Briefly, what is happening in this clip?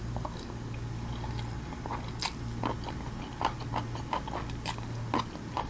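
Close-miked ASMR chewing of roast lamb and kabsa rice, with many short wet mouth clicks and smacks scattered throughout, over a steady low hum.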